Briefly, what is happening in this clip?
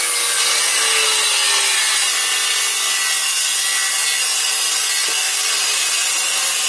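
Corded circular saw cutting a long free-hand line along a plywood boat stringer. After a quiet stretch with a few knocks from handling the board.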